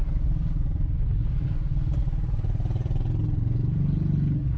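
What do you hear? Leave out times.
Loud low rumble of a car heard from inside the cabin as it creeps along a rough dirt road: engine and tyre noise.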